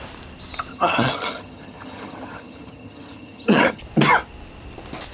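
A person coughing: a weaker cough about a second in, then two loud coughs in quick succession about three and a half seconds in.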